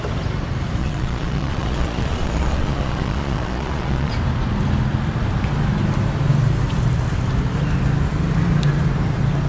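Road traffic: vehicles passing on a street, a steady hum of engines and tyres, with an engine drone growing louder from about halfway through.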